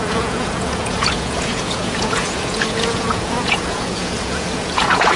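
Swamp ambience: a steady hum of insects buzzing, with water trickling, and a brief louder burst of sound near the end.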